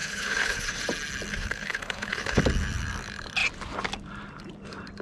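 Spinning reel's drag ticking rapidly as a hooked mahi-mahi runs and takes line, the ticking fading after about two and a half seconds. A dull knock comes in the middle, followed by a few scattered clicks.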